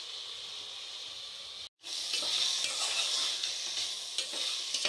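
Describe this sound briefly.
Soaked basmati rice sizzling as it fries in oil and ghee with onions in a steel pressure cooker pan.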